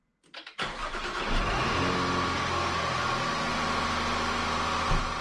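Supercharged 3.0-litre V6 of a 2017 Jaguar XF, breathing through a newly fitted open cone air filter, starting up about a second in and settling into a steady idle with a steady high whine over it. A short thump comes near the end.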